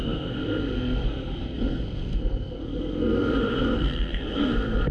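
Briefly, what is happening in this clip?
Honda CRF450 motocross bike's four-stroke single-cylinder engine being ridden hard, its revs climbing and falling again and again as the throttle opens and closes.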